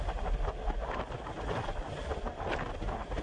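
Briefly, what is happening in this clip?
Emissions-deleted Cummins 6.7-litre inline-six turbo-diesel in a six-speed manual pickup, heard from inside the cab as it pulls through the gears.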